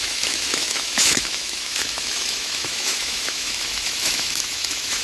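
Heavy rain falling steadily, with scattered drops ticking close on the phone and two louder knocks a little over a second in.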